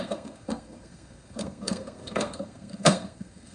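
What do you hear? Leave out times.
Irregular light clicks and knocks of the portafilter and metal fittings of a De'Longhi espresso machine being handled and fitted into the group head.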